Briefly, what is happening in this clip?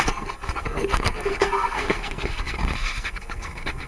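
Close handling noise: scratching and rustling with many small clicks, as hands move fish fillets about on grass.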